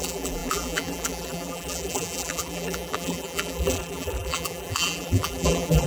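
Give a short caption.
Small, irregular plastic and metal clicks and taps from a Glock 26 magazine, its spring and an extension base plate being handled and fitted.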